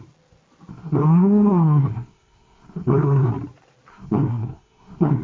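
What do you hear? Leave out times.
Male lion roaring.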